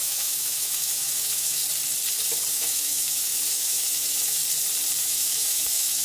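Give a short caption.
Onion, garlic and sliced carrots sizzling in hot oil in a wok, stirred with a metal spatula that clicks and scrapes against the pan.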